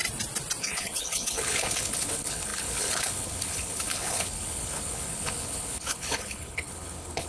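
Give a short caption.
Hand work on wet concrete and concrete blocks.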